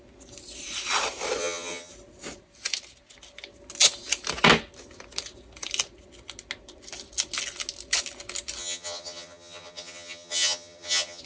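Washi tape being pulled off its roll and torn, then two sharp knocks on the desk about three and a half and four and a half seconds in, the second the loudest, followed by light paper rustling and small clicks.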